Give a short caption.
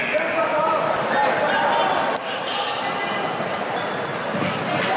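Live basketball game sound in a gym: the ball bouncing on the hardwood floor, with short high sneaker squeaks and scattered voices from players and spectators.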